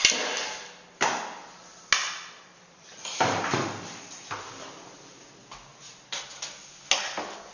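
A series of irregular sharp knocks and thuds, each dying away with an echo off hard tiled walls.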